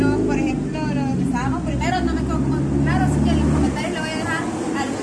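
A motor vehicle's engine running close by on the street, a low rumble under talking voices that drops away about four seconds in.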